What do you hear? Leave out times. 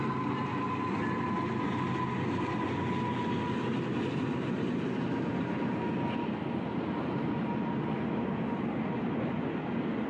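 Union Pacific diesel locomotives and a long double-stack container freight train rolling past, a steady rumble of wheels on rail.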